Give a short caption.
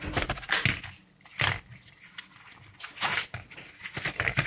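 Clear plastic blister pack being handled and torn open by hand.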